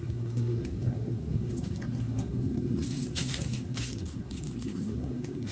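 Small crackles of a plastic candy wrapper being handled as sour bubble gum is unwrapped, with chewing, thickest about halfway through, over a steady low background hum.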